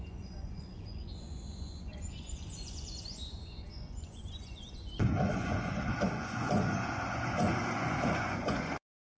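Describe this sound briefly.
Birds chirping over a quiet outdoor background.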